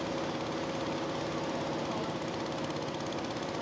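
Small Honda gasoline engine on a portable power unit running steadily at a constant speed.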